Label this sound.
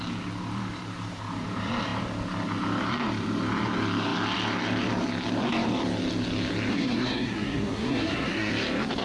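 powerboat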